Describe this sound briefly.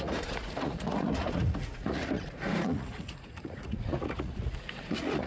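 Knocks and rattles of gear and rigging being handled aboard a small Wanderer sailing dinghy, with a few short creaks, over water and wind buffeting the microphone.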